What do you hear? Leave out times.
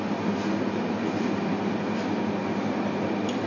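A steady machine hum with a low drone throughout.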